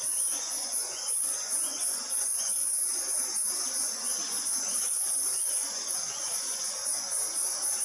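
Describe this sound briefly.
A loud chorus of forest insects chirring: a high, shrill, pulsing trill over a steadier high hiss that carries on without a break.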